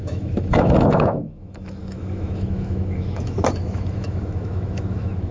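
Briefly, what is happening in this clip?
A boat motor humming steadily.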